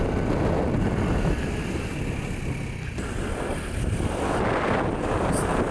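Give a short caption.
Wind buffeting the microphone on a moving motorcycle, with the bike's engine running underneath.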